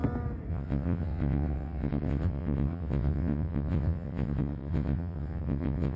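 Aerial fireworks display: a rapid, irregular string of loud bangs and crackles, several a second, over a low rumble.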